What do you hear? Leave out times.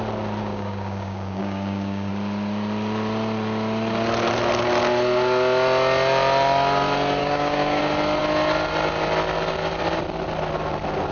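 Race-prepared BMW Z3 Coupe straight-six engine heard from inside the cockpit at racing speed.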